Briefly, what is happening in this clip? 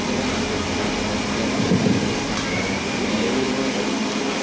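Hot oil sizzling steadily in an iron kadai as a panful of rice-flour and moong dal chekkalu deep-fries, with a steady low hum beneath.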